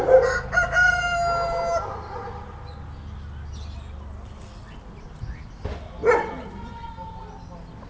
Osek u Teplic, Česká republika - nadražní zuková krajina
domy u dolního nádraží s drůbeží